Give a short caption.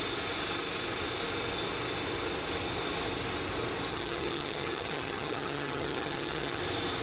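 Several jackhammers pounding the concrete of an elevated parking structure under repair, a loud, dense rattle that never lets up.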